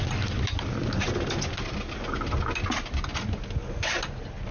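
Scattered clicks and knocks of gear aboard a sailing yacht under way, over a low rumble of boat and wind noise, with one louder short rustling burst about four seconds in.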